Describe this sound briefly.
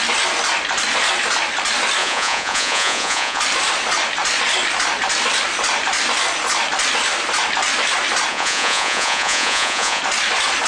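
Double-width power loom weaving Harris tweed, running at full speed with a steady, rapid mechanical clatter.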